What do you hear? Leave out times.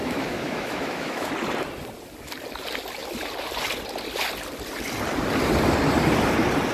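Small waves washing up and running back over a sandy, pebbly shore, with wind rumbling on the microphone.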